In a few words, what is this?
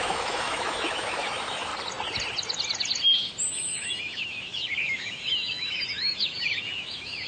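birds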